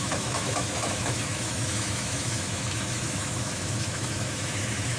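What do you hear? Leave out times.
Two threadfin fish sizzling steadily as they dry-fry in a nonstick frying pan.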